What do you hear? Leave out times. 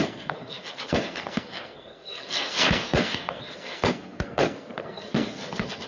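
A 36-shot consumer firework cake firing shot after shot: dozens of sharp bangs in quick succession as the tubes fire and the shells break with reports, with several longer hissing stretches in between.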